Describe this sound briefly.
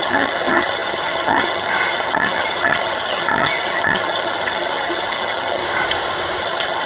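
A herd of red deer moving through snow.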